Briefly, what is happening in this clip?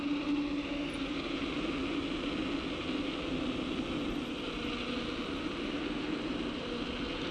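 Knobby mountain-bike tyres rolling fast on asphalt: a steady low hum over a rushing noise, swelling and easing slightly.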